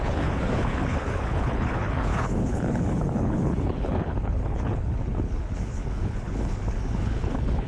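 Wind buffeting the microphone of a camera on a car driving at road speed, over a steady low road rumble. The noise changes character about two and a half seconds in and cuts off abruptly near the end.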